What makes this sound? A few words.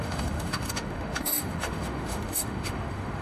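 hand tools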